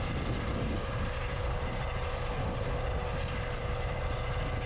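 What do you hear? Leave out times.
Helicopter taking off, its engine whine and rotor noise loud and steady.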